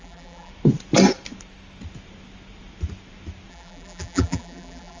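A few sparse light clicks and taps from computer handwriting input, with a louder short knock about a second in, over a faint steady hum.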